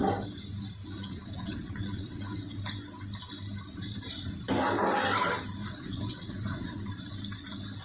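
Pumpkin pakoras deep-frying in hot oil in a steel pan, a steady sizzle. A metal slotted spatula clinks and scrapes against the pan a few times, most loudly a little past halfway.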